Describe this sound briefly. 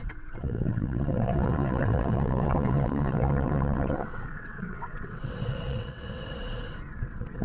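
Scuba diver breathing through a regulator underwater.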